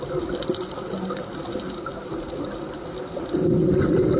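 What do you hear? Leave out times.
Scuba regulator breathing recorded underwater.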